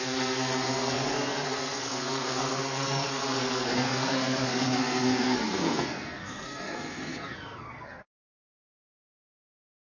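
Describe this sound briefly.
The eight brushless electric motors and propellers of an OFM GQuad 8 octacopter drone hover with a steady multi-toned hum.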